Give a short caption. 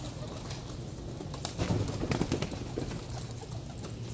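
Young racing pigeons cooing steadily, with scattered sharp clicks and knocks throughout.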